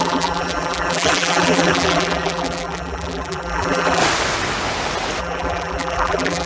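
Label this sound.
sea waves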